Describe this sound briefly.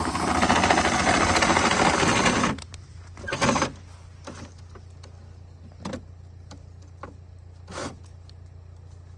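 Cordless drill winding a caravan's corner steady, running in short bursts.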